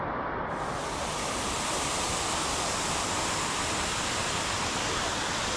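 Steady roar of the Steinsdalsfossen waterfall, a full, even rush of falling water. It grows brighter and hissier a little under a second in.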